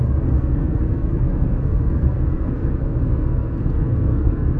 Louisville, CO, USA - Silence of a Prius
4 February, 09:21